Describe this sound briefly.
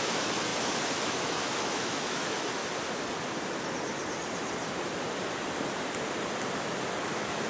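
Surf breaking on a sandy beach.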